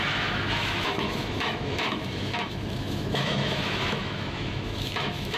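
Metal serving spoon scraping and scooping cooked rice in a stainless steel serving pan, in repeated strokes, over a steady low hum.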